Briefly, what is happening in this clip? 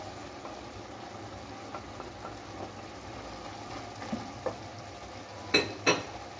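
Lamb and potato stew sizzling in a pot as a wet fry, stirred with a wooden spoon, with a few faint scrapes.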